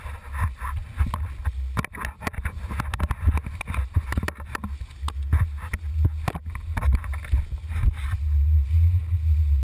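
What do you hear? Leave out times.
Wind rumbling on a pole-mounted action camera's microphone, with water splashing and spraying off a kiteboard as it skims the chop.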